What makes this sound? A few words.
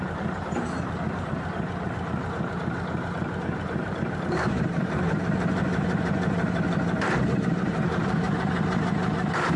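diesel engine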